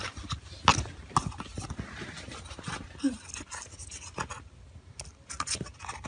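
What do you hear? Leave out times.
A blue masked lovebird pushing and pecking at a paper tube on a fabric couch: scattered light scrapes and taps of the tube sliding and being nipped.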